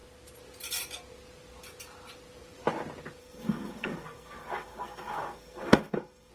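Kitchen utensils and containers being handled on a counter: scattered knocks, clinks and rubbing, with the loudest a sharp clack about six seconds in. A faint steady hum runs underneath.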